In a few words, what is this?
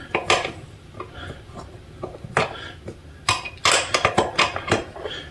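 screws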